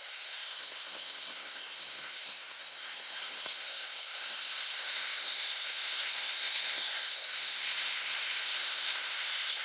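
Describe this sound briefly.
Electric angle grinder with a grinding wheel grinding down the rough plasma-cut edge of a hole in a steel car frame bracket. It gives a steady grinding hiss, with a motor whine that sags and recovers as the wheel is pressed into the metal and eased off.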